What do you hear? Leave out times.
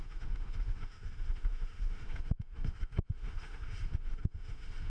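Mountain bike riding fast down a leaf-covered dirt singletrack: a steady rumble of tyres and frame vibration, broken by frequent sharp knocks and rattles as the bike goes over the rough trail.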